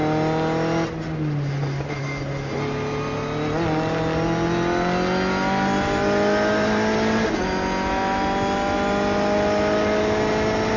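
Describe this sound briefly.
Phantom S21 sports-racer's engine heard from the cockpit under full throttle.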